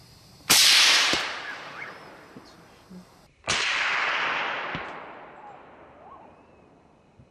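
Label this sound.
gunshot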